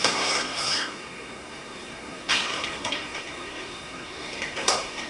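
Wire spider strainer and hard-boiled eggs clinking and knocking against a stainless steel bowl as the eggs are moved from the pot into an ice bath. The knocks come one at a time: a couple near the start, one about two and a half seconds in, and two more near the end.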